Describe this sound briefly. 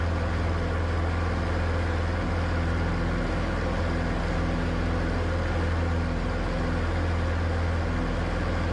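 Single-engine light aircraft's engine and propeller heard inside the cabin: a loud, steady drone with a strong low hum.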